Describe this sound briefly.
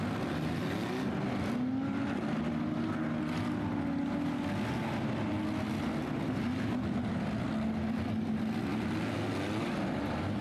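Several demolition derby cars' engines revving and running at once, their pitches rising and falling as they rev up for hits, with scattered bangs of cars colliding.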